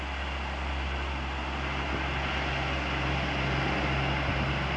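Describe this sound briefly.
WAP7 electric locomotive's horn sounding as the express passes at about 130 km/h.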